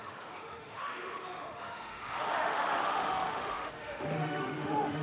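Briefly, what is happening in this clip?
Live basketball game sound in a large gym: the ball bouncing, short sharp sounds of play, and indistinct voices from players and spectators.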